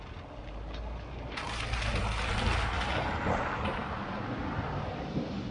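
Car tyres hissing on a wet road. About one and a half seconds in, this gives way to a car driving through a flooded ford: a loud rushing splash of water thrown up by the tyres, over a low engine rumble.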